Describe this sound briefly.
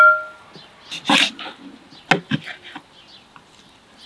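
Knife work on a wooden cutting board while raw meat is trimmed: a few sharp knife taps and a scrape against the board.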